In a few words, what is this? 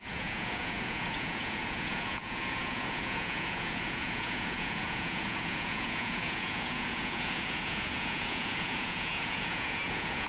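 light rail train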